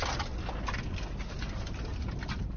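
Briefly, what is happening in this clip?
Tesla Model S-based electric pickup spinning its tyres on loose dirt during a donut, with wind buffeting the car-mounted microphone as a heavy low rumble and a crackle of dirt and gravel spraying.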